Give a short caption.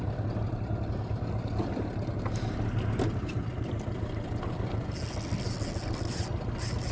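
Small boat's outboard motor running steadily at slow trawling speed, a low hum under water and wind noise.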